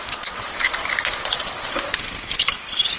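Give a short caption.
Scattered small clicks and rubbing of gloved hands handling plastic paint mixing cups and a cloth.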